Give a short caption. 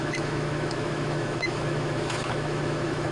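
Steady low electrical hum, with a few faint clicks.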